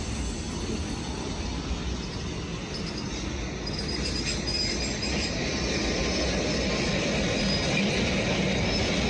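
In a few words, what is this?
electric train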